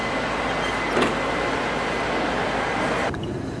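Steady background hiss and hum of a room, with a faint thin high tone in the first second and a small click about a second in; near the end it drops to a quieter, duller hum.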